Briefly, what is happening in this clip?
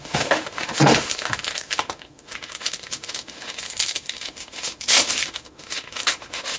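A foil trading-card pack being handled and torn open: crinkling wrapper with sharp ripping crackles.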